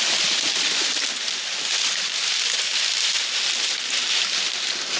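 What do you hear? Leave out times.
Dry reeds, grass and brush rustling and crackling as something pushes through the cover, with many short sharp crackles.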